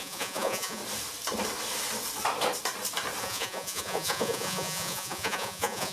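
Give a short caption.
Raw rice frying in oil with garlic in a pot, sizzling steadily while a spoon stirs it, with frequent clicks and scrapes of the spoon against the pot: the rice being browned before water goes in.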